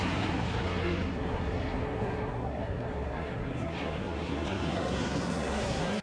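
Propeller aircraft engines droning steadily, with most of the sound low in pitch.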